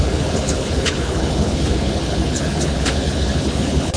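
Steady low roar of the open-flame burners under karahi woks of boiling curry, with a few faint sizzling pops.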